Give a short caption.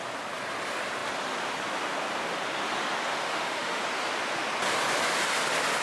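Steady wash of ocean surf.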